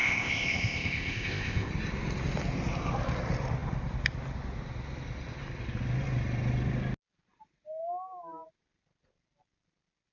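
Wind buffeting a phone microphone in an open field: a steady low rumble that cuts off suddenly about seven seconds in. After it, near silence with one short warbling call.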